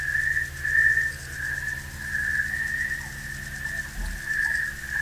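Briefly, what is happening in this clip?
Ambient soundscape composition: a steady high whistle-like tone that swells and fades slightly, over a low steady hum, with faint rapid ticking high above.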